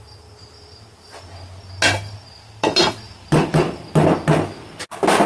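Clatter of small paint-mixing gear being handled on a workbench: a run of knocks and taps as a small metal cup and a plastic mixing cup are set down and moved, the loudest a little after four and a half seconds in.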